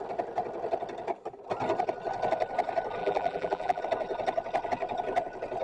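Electric sewing machine stitching a boning channel in a corset, a fast, even run of needle strokes. It slackens briefly about one and a half seconds in, then runs on and stops at the end.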